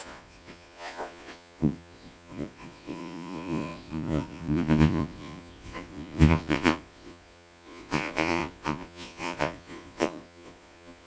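Turned wooden table-leg sections being slid onto a wooden dowel and handled on a plywood bench during a dry fit. Irregular knocks, clicks and rubbing of wood on wood, busiest in the middle.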